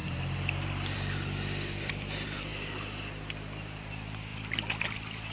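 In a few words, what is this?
engine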